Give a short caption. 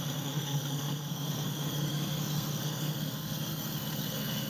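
Norfolk Southern diesel-electric locomotives passing at the head of a freight train, their engines running with a steady low drone.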